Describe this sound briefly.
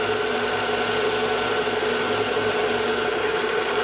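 PM-727M milling machine spindle running with an offset boring head, taking a light boring pass in a bearing pocket: a steady machine whine with several tones.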